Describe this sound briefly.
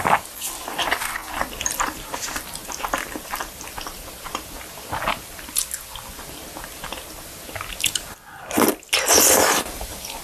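Close-miked eating of a cream pasta: the noodles are slurped in several loud bursts, with wet chewing and small mouth clicks between.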